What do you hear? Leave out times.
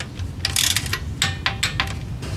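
A torque wrench ratcheting in short runs of sharp clicks as it tightens transmission oil pan bolts to about 96 inch-pounds.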